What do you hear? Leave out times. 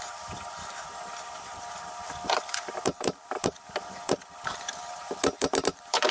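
Loose wooden slats being set down and shifted on a wooden crate, clattering and knocking against each other and the frame in clusters of sharp taps. A steady faint hum runs underneath.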